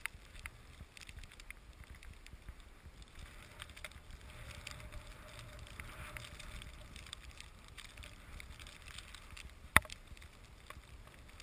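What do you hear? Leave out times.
Skis sliding through powder snow: a steady rushing hiss with a low rumble and scattered sharp knocks and clicks.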